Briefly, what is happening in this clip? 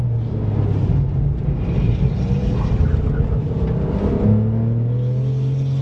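Car engine under hard driving on a race track, heard from inside the cabin: the engine note climbs through the revs under acceleration, drops at gear changes and falls away under braking and downshifts, several times over.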